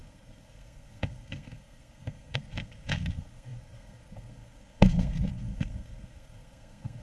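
Sharp taps and knocks of birds pecking and hopping on a snowy wooden platform feeder, close to the microphone. About four and a half seconds in there is a louder thump, followed by a quick flurry of taps.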